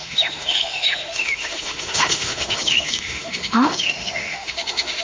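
Small birds chirping, with quick trills now and then. About three and a half seconds in comes one short, sharply rising animal cry, the loudest sound.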